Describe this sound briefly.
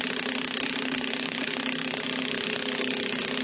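Milwaukee impact wrench hammering on the screw of a ball joint press, pressing a new Teraflex steering ball joint into its arm. It starts with a few short trigger bursts.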